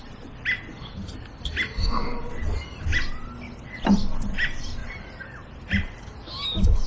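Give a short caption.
Carving gouge and knife cutting into a green stick in short, irregular strokes, with knocks from the tool and stick being handled.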